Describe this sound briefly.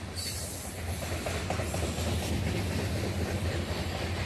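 Freight cars of a mixed freight train rolling past at close range: a steady rumble of steel wheels on rail with quick clickety-clack over the rail joints.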